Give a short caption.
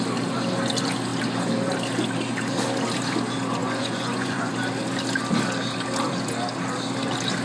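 Aquarium water sloshing and trickling at the surface of a reef tank churned by two Jebo WP40 wave pumps running at 24 V, over a steady low hum.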